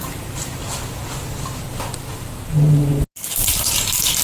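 Mustard seeds crackling in hot oil in a kadhai with dried red chillies, the tempering stage of the cooking. The crackle is faint and sparse at first, cuts out briefly about three seconds in, then comes back as a much louder, dense sizzling crackle.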